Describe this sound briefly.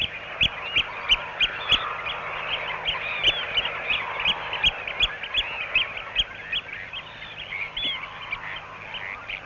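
A large flock of shorebirds calling all at once.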